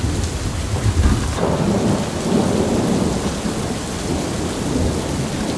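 Thunderstorm: steady rain with low rolling thunder that swells and fades.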